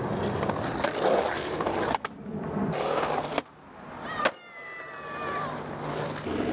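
Skateboard wheels rolling on concrete and asphalt, with sharp clacks of the board popping and landing. The loudest clack is a kickflip landing about four and a half seconds in, followed by a pitched sound that slides slowly downward.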